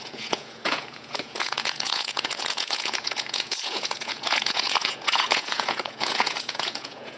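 A foil trading card pack's wrapper crinkling and tearing as it is ripped open by hand. A few soft card clicks come first, then dense crackling runs on for about six seconds.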